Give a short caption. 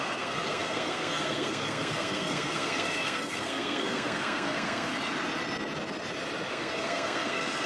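Double-stack intermodal container cars of a freight train rolling past at speed: a continuous rumble and rattle of steel wheels on rail, with a high-pitched wheel squeal coming and going.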